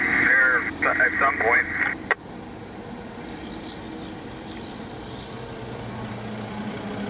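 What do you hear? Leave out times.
Highway traffic at night.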